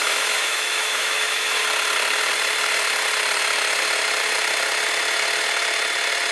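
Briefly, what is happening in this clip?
DeWalt 60V brushless battery chainsaw cutting through a log.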